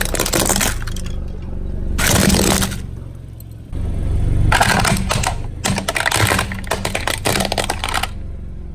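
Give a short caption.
A car tyre crushing plastic toys and other objects, which crack and crunch in a series of separate bouts, some of them rapid strings of sharp snaps. A low hum from the car runs underneath.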